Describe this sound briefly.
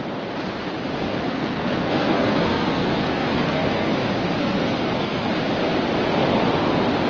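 Ocean surf on a rocky shore.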